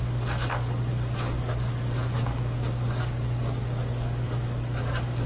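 A small marker writing on a sticker label: short, faint strokes of the tip, unevenly spaced, over a steady low electrical hum.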